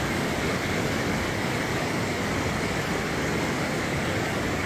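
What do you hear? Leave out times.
Rhine Falls, a large river waterfall, rushing with a steady, unbroken noise of falling and churning white water.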